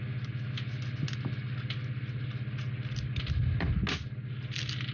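Small plastic parts bags being handled and opened, with scattered light clicks and crinkles and a louder rustle and knock about four seconds in, over a steady low hum.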